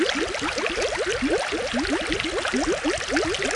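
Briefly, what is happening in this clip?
Aquarium water bubbling steadily: a dense stream of bubbles heard as many quick rising blips over a hiss of moving water.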